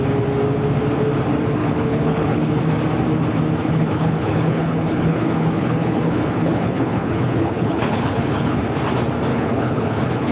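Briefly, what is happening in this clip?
Interior of a ZiU-682G trolleybus under way: the electric traction motor whines.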